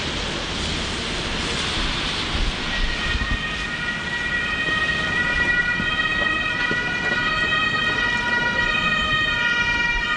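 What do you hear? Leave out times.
Steady heavy rain.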